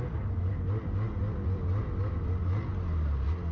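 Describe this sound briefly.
Snowmobile engine running under a rider on a trail.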